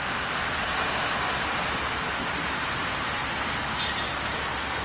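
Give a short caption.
Diesel freight locomotives idling close by.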